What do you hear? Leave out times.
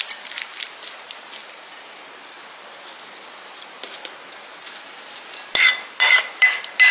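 Kitchen prep sounds: a wooden spoon and dishes clicking and clinking as seasoned mushrooms are mixed and plated.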